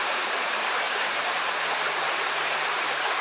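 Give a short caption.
Small stream flowing: a steady, even rush of running water with no breaks.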